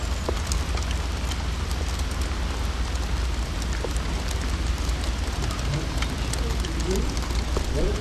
berlin, lohmühlenufer: abfallbehälter - the city, the country & me: wastebasket
rain drops falling down on the waste beside a wastebasket
the city, the country & me: june 14, 2008